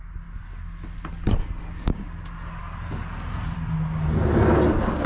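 Two sharp knocks about half a second apart, then a swell of rustling with a click near its peak, over a low steady hum.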